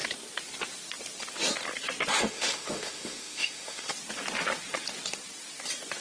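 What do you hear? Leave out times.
Black bear's claws scraping and clicking on a metal tree stand and tree bark as it climbs down, with rustling. Quiet and irregular.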